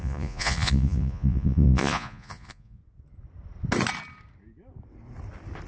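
Three shotgun blasts from a Winchester 1897 pump-action shotgun, spaced a second or two apart.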